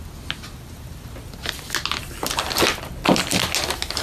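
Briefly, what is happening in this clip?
Thin plastic sleeve crinkling and rustling, with a few light clicks, as a chisel in its sleeve is handled and slipped into a pocket of a leather tool roll.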